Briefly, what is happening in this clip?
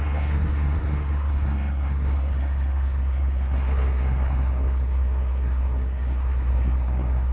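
A car transporter truck driving, its engine giving a steady low drone under road and wind noise, heard from a camera on the roof of the minibus it carries.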